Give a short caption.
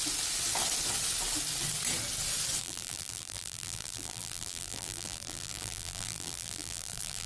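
Green peas and spice pastes frying in oil in a metal kadai while a metal spatula stirs them.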